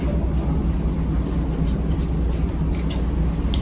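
Scissors snipping a gauze bandage: a few faint, short snips over a low steady hum.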